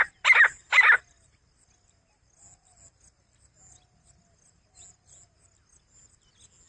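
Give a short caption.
Grey francolin calling.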